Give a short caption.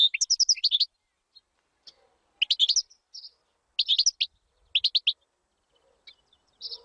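European goldfinch singing.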